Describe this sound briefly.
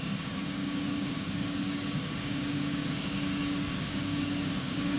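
Steady hiss of an open broadcast audio line with a low hum that pulses on and off, heard between countdown calls.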